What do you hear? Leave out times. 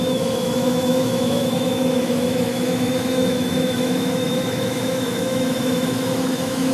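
Custom-built quadcopter's four brushless motors and propellers running at a steady pitch: an even buzzing hum with a thin high whine over a rushing hiss. The quad sits on the grass with its props spinning.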